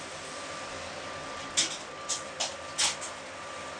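Steady rushing noise of a commercial kitchen's gas range and exhaust hood, with a faint steady tone. Four sharp clinks of cookware come in quick succession a little before the middle.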